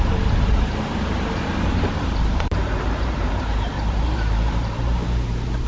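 Vehicle engine idling with a steady low hum, with a single short click about two and a half seconds in.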